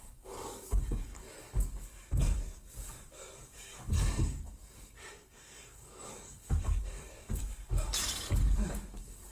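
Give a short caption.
Bar-facing burpees on a rubber gym floor: several dull thumps as the body drops flat and the feet land after jumping the barbell, with heavy panting breaths between them.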